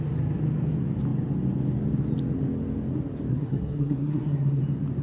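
A steady low rumbling hum, like an engine running.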